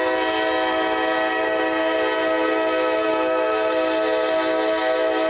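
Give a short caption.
Diesel locomotive's air horn sounding the grade-crossing signal: two long blasts, a short one.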